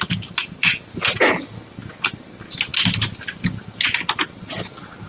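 Typing on a computer keyboard: separate keystrokes at an uneven pace, with short pauses between small runs of keys.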